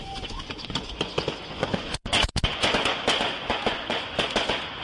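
Gunfire: a long run of rapid shots, crowded closest together from about a second in to past five, picked up by a police body-worn camera's microphone.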